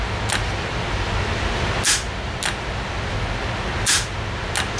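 Sharp clicks, about five in all and some in close pairs, from an outboard carburetor's electric choke solenoid plunger snapping in and out as test leads from a power pack are touched on and off. A steady low hum runs under them.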